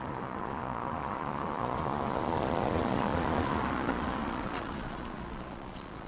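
A car driving past. Its engine and tyre noise swells to a peak about halfway through, then fades away.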